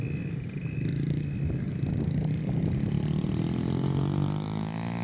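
A child's small dirt bike engine running on the throttle, its pitch climbing over the last couple of seconds as the bike comes closer.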